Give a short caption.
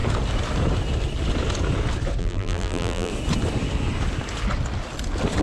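Wind buffeting the microphone over the rumble and rattle of mountain-bike tyres on a rough dirt and gravel trail at speed, with many small knocks from the bike.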